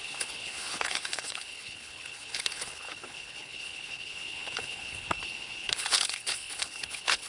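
A paper instruction sheet rustling and crinkling as it is handled, in uneven clusters of crackles. A steady high-pitched tone runs behind it.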